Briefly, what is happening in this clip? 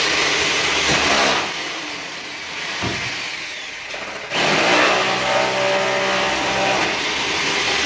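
Scattered knocks and clatters of rubble.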